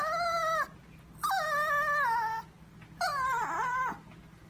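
Chihuahua whining: three long, high-pitched cries of about a second each, the pitch wavering and dipping in the third, with a fourth cry starting at the end.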